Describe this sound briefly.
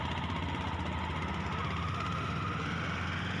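Mahindra Mojo 300's single-cylinder engine, heard from the rider's seat while riding.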